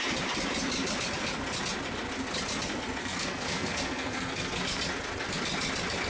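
Old Chinese-built diesel engine of a backhoe loader running steadily with rapid firing pulses, just caught on a cold start after sitting unused for a long time, helped by the grid intake heater and by letting go of the compression release.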